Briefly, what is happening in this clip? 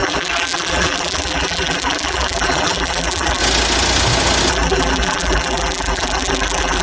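Kubota M7000DT tractor's diesel engine running with a steady low rumble.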